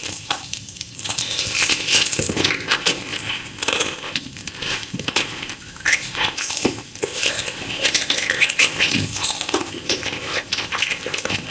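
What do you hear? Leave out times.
Crunching bites and chewing of crispy, honey-glazed fried chicken (Kyochon Honey Combo wings and drumsticks), a steady run of irregular crackly crunches.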